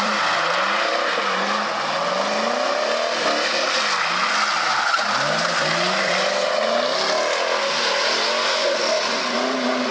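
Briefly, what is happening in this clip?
Two LS1 V8 Camaros doing donuts.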